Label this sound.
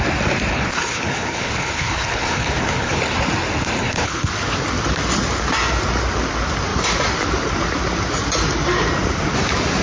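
cutlery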